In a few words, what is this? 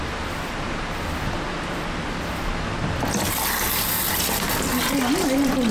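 running water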